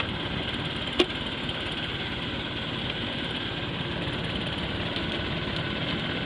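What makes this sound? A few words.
boat engine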